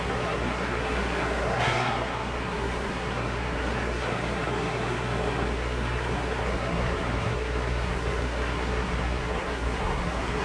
Ln., Yuanshan Rd., Zhonghe Dist. - Construction Sound
Building site, Construction Sound
Sony Hi-MD MZ-RH1 +Sony ECM-MS907
16 February, 17:59